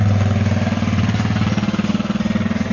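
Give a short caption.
Suzuki DR650's single-cylinder four-stroke engine running with a fast, even pulse as the loaded motorcycle pulls away.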